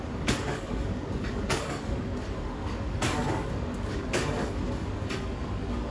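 Metalworking workshop noise: a steady low machinery rumble with sharp metal clanks, five of them, spaced about one to one and a half seconds apart.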